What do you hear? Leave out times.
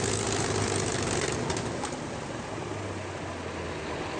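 P-51D Mustang's Merlin V-12 engine idling with a steady low drone.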